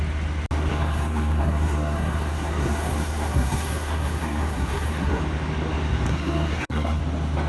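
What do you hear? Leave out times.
Running noise of an electric commuter train heard from inside the carriage: a steady low rumble.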